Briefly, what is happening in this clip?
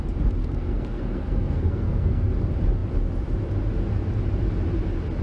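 Steady road noise of a car driving on a wet road: engine and tyres rumbling, with scattered sharp ticks throughout.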